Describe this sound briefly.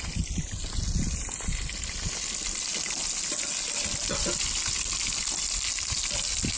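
Food sizzling as it fries in hot oil in a pan.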